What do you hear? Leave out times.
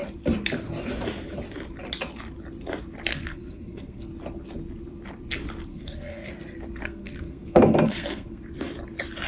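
Close-miked eating sounds: chewing and biting of rice, pork and greens eaten by hand, with scattered small wet clicks and crunches, over a faint steady hum. One louder knock comes late on.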